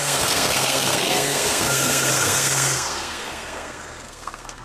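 String trimmer running at high speed as it cuts grass, then the throttle is let off about three seconds in and it drops to a faint low idle.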